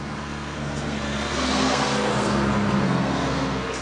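A truck drives past on the road: its engine and tyre noise swell to a peak about two and a half seconds in, then fade.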